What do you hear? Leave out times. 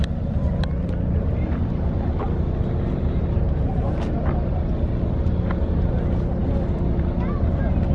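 A ferry's diesel engine runs at the dock with a steady low drone. Wind buffets the microphone over it.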